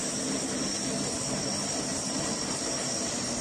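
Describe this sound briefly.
Lockheed P-3C Orion's four Allison T56 turboprop engines running at taxi power, a steady propeller drone under a high turbine whine.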